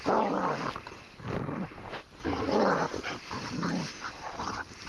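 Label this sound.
dog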